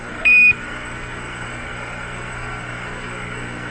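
A single short beep, about a quarter second long, just after the start: the Apollo Quindar tone that marks the end of Mission Control's radio transmission to the astronauts. After it comes a steady, faint radio hiss with a low hum.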